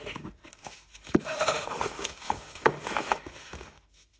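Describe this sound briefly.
Paper and card packaging handled by hand: a paper envelope, cards and white cardboard boxes rustling, crinkling and sliding in irregular bursts, with a few brief pauses.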